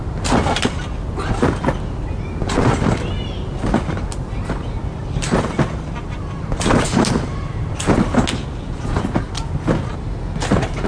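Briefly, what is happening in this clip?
A trampoline being bounced on.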